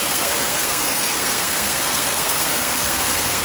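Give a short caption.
Heavy rain pouring down steadily, an even hiss of a downpour soaking a lawn.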